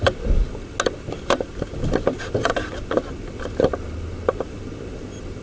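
Irregular light clicks and knocks, about nine spread over six seconds, over a faint low hum.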